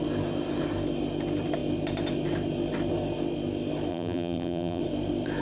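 A steady low hum with a few faint clicks about one and a half to two and a half seconds in: a plastic spatula tapping and scraping a nonstick pot as frying chicken pieces are stirred.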